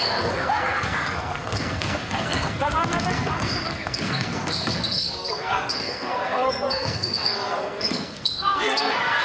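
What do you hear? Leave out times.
Live basketball game in a gym: a basketball bouncing on the hardwood floor amid the shouting voices of players and spectators.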